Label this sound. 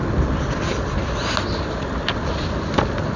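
book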